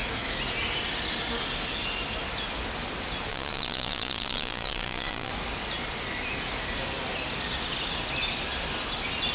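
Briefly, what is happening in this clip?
Outdoor forest ambience.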